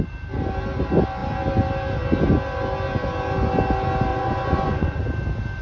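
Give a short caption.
Approaching freight train's diesel locomotive air horn sounding a multi-note chord in the distance.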